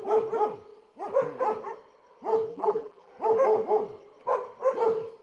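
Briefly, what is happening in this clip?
Dog barking in about ten bouts of quick barks, with short quiet gaps between bouts.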